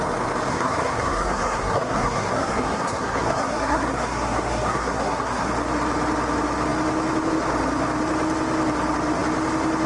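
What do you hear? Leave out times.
Deutz-Fahr tractor's diesel engine running steadily while towing a stuck off-road vehicle out of the mud.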